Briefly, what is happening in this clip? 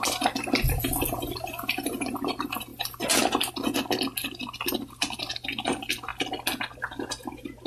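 Fish curry bubbling in a pan, a dense crackle of small pops.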